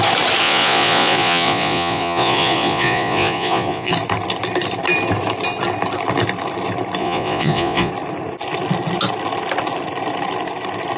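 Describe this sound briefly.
A spoon stirs mince and stock in a stainless steel multicooker pot.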